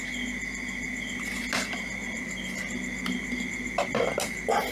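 A sharp click a little under two seconds in, then a few quick knocks near the end as plastic cordless power-tool housings are lifted and set down on a tiled floor, over a steady high-pitched tone in the background.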